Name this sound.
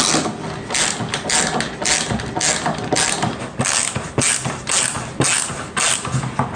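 drill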